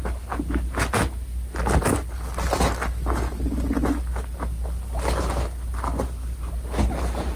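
Two guinea pigs scuffling and scurrying on a crinkly absorbent pad during a dominance fight: quick pattering and scraping of paws, two sharp knocks about a half and one and a half seconds in, and a brief low buzz about three and a half seconds in.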